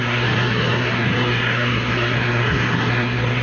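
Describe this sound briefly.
Heavy diesel engine idling steadily.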